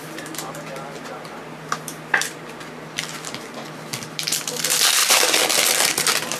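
Foil wrapper of a 2008 Topps Finest football card pack crinkling as it is torn open, loudest for about two seconds around the middle, with a few light handling clicks before it.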